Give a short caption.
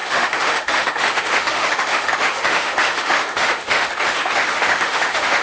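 Audience applauding.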